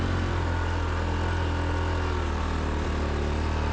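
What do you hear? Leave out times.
Small motorcycle engine running steadily under way.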